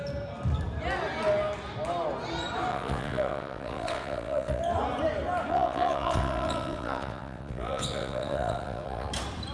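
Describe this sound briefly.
A basketball being dribbled and bounced on a hardwood gym floor during play, a run of sharp, evenly spaced knocks that echo in the hall.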